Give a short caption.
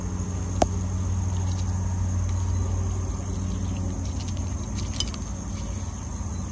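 Outdoor insects trilling in a steady high drone over a low background rumble.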